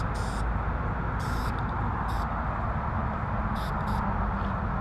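Aerosol spray paint can hissing in several short bursts as the nozzle is pressed and released: a couple at the start, then single bursts spaced a second or so apart, two close together around four seconds in. Steady background noise runs underneath throughout.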